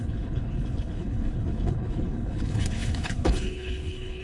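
Steady low rumble of a car's road and engine noise heard from inside the cabin. About three and a half seconds in comes a sharp knock, followed by a held steady tone.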